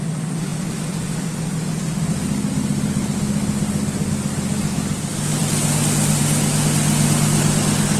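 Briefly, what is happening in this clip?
Truck engine running steadily at low speed while driving through deep floodwater.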